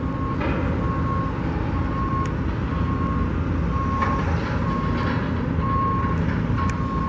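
A vehicle's reversing alarm beeping steadily, one short single-pitched beep a little more often than once a second, over a continuous low engine and traffic rumble.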